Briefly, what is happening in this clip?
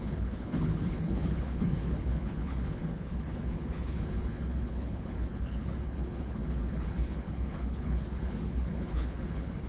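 Steady low rumble and hum inside a Bombardier Comet IIM commuter rail coach.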